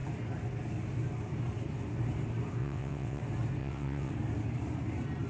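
1976 Buick Electra Limited's V8 idling steadily, a low, even rumble.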